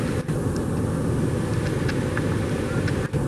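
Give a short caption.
Car running, heard from inside the cabin: a steady low hum of engine and road noise.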